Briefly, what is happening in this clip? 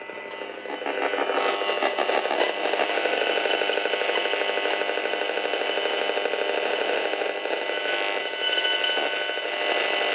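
Gigahertz Solutions HF35C RF meter's built-in loudspeaker playing the radio-frequency signal it picks up as sound.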